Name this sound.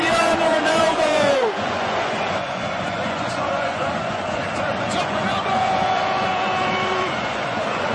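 stadium crowd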